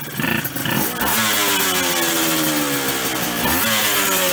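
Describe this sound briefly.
Honda NSR250 two-stroke V-twin with a Tyga 300 conversion, running through a new stainless Tyga full exhaust with expansion chambers.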